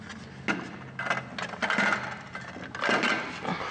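Aluminium boarding ladder on a boat's stern being pulled down by hand: a series of sharp metallic clanks and clicks as it slides and knocks, with a cluster of knocks about three seconds in.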